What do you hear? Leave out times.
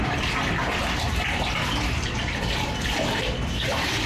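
A floor-mopping cloth being rinsed and squeezed by hand in a plastic bucket of water.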